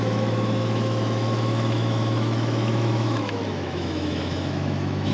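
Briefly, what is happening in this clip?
A large vehicle's engine running steadily.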